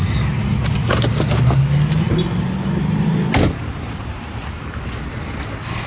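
A Chrysler minivan's driver's door is slammed shut, one loud bang about three and a half seconds in. A low hum runs under the first part and stops when the door closes.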